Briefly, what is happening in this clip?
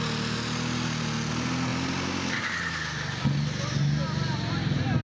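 Case IH 8950 super stock pulling tractor's multi-turbocharged diesel engine at full throttle under load during a pull.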